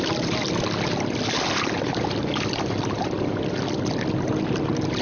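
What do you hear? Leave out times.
Small river waves lapping and splashing against a muddy bank, swelling briefly a few times over a steady wash of water.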